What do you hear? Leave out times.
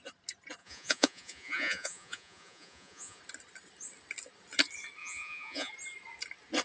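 Close-miked chewing of raw vegetables.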